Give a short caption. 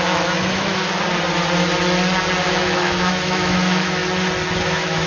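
DJI Mavic 2 Zoom quadcopter hovering close by, its propellers giving a steady buzzing whine.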